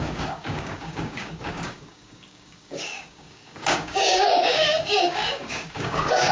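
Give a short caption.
Toddler laughing and squealing while bouncing on a crib mattress, with quick knocks and creaks from the wooden crib.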